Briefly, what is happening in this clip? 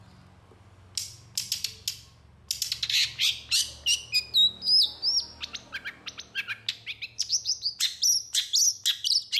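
Long-tailed shrike singing.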